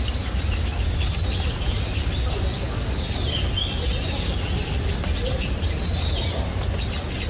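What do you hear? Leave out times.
Outdoor ambience of small birds chirping again and again over an insect's steady high trill, with a low wind rumble underneath.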